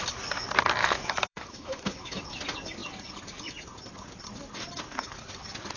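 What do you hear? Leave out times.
Knife chopping ridge gourd on a wooden block.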